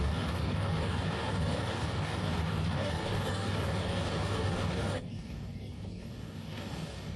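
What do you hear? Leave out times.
Portable concrete mixer running.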